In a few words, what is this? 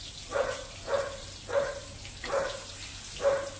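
dog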